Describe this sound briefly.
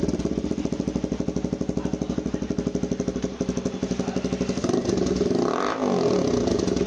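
TVS Apache RTR 200 single-cylinder engine running through aftermarket exhaust silencers: idling.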